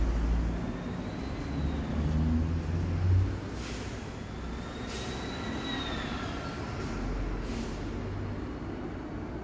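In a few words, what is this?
traffic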